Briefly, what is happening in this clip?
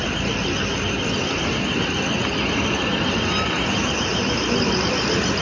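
Street noise with cars driving past, and through it a continuous fast, even high-pitched warble from an alarm sounding.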